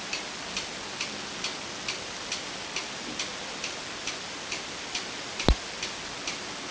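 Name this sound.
ticking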